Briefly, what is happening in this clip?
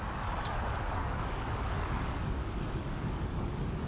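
Steady rush of wind buffeting the microphone of a bicycle rider moving along a paved path.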